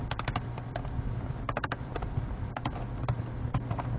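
Small sharp plastic clicks and snaps as the memory compartment door on the underside of a Toshiba Satellite laptop is worked loose and pried off, some in quick bursts of three or four, others single, over a steady low hum.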